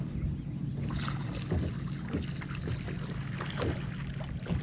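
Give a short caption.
Waves slapping and knocking against the hull of a bass boat in wind, with wind noise on the microphone over a steady low hum. Sharp slaps come irregularly.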